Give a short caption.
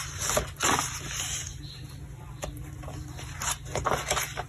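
Paper and craft materials being handled on a desk: irregular rustling and crinkling.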